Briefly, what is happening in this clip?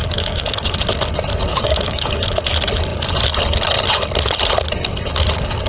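Felt carbon 29er mountain bike ridden over a rough trail: tyres crunching and the bike rattling with many sharp clicks, over a steady low rumble.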